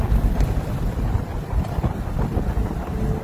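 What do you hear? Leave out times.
Porsche Cayman GT4's flat-six engine accelerating hard in fourth gear.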